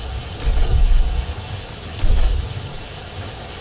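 Wind buffeting the camera's microphone while riding a road bike: a low rumble that swells in two gusts, about a second in and again just past two seconds.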